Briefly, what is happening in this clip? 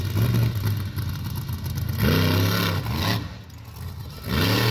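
Monster truck's V8 engine revving hard, its pitch climbing and falling over and over.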